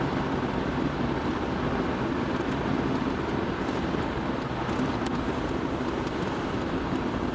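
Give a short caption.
Steady car running noise, engine hum and tyres on the road, heard from inside the cabin while driving at a constant pace.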